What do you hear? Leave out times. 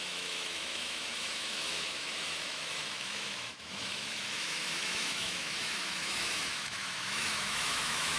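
Modified pulling tractor's blower-topped engines at full throttle as it launches and pulls the sled, the engine pitch wavering up and down as the revs rise and fall.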